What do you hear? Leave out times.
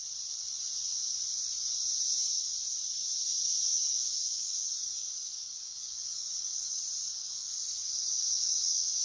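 Dense chorus of cicadas in a tree.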